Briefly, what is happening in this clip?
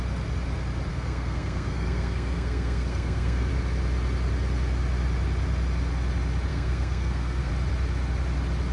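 Dennis Trident double-decker bus's diesel engine and Voith automatic gearbox running steadily under way, heard from inside the passenger saloon.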